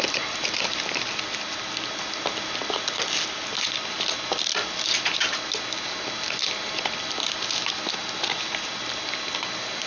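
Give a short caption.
Shetland Sheepdog gnawing a large rawhide chew.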